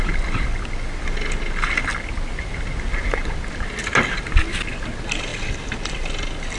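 Water sloshing and splashing against an aluminium boat hull as a hooked fish thrashes at the surface beside it. Two sharp knocks about four seconds in.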